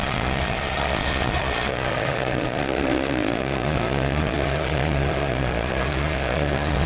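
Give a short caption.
Steady road traffic and vehicle engine hum.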